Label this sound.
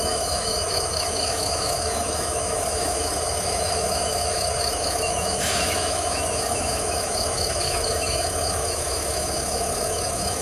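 insects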